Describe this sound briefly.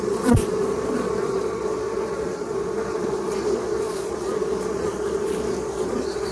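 Honeybees buzzing around an open hive in a steady, even hum.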